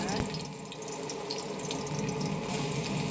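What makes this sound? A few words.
frying garlic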